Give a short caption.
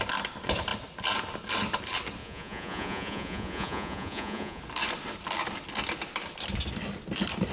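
Hand ratchet with a socket extension clicking in short bursts as it turns the screws of a plastic under-engine splash shield.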